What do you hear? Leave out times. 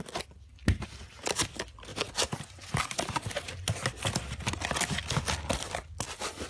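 A cardboard tool box and its plastic packaging being opened and unpacked by hand.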